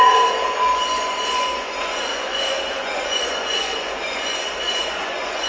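Temple bells ringing during aarti: a strike right at the start rings out and fades over about a second and a half. A steady dense din follows, with faint high ringing tones through it.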